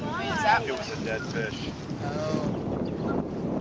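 A young child's high-pitched excited voice, calling out in the first half and briefly again past the middle, over steady wind noise on the microphone.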